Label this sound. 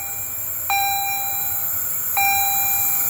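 crossing bell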